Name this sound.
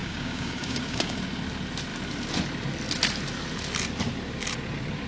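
vehicle engine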